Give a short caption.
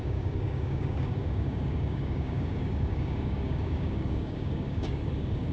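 Engine and road noise inside a moving bus.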